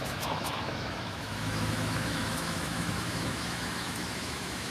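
A vehicle engine's steady low hum under a constant rushing noise, swelling slightly about two seconds in.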